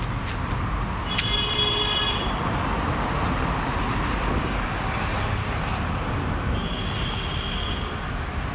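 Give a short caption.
City street traffic ambience: a steady rumble of passing cars and motorbikes.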